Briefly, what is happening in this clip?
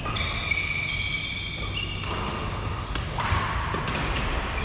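Badminton rally.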